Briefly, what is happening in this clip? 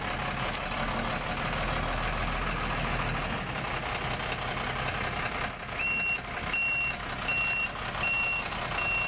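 A 1992 Ford F800 dump truck's engine running as the truck moves.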